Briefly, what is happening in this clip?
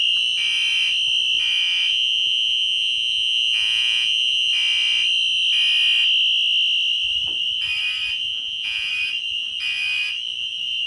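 Fire alarm system in alarm after a manual pull station is pulled.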